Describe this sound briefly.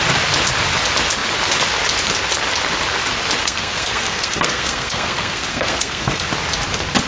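Steady rain, with scattered sharp knocks and drops.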